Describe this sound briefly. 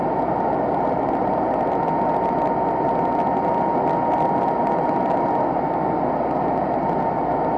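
John Deere 6430 tractor running steadily under load as it pulls a Gaspardo Renata pneumatic maize planter. A steady high whine, most likely from the planter's PTO-driven vacuum fan, runs over the dense mechanical noise, heard close up from the rear of the tractor.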